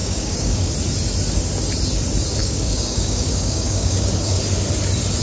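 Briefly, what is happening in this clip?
Outdoor ambience: a steady, high-pitched insect drone over a low rumble.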